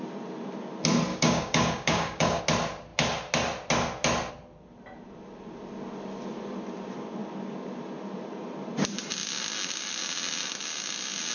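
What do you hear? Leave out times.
MIG welder laying a continuous bead on the steel of a Land Rover Defender's rear crossmember.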